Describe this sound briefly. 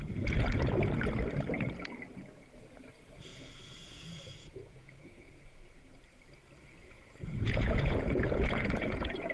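Scuba diver breathing through a regulator underwater: a short hiss on each inhalation.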